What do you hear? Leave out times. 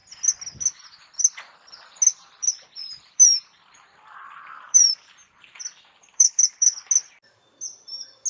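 Common kingfisher calling.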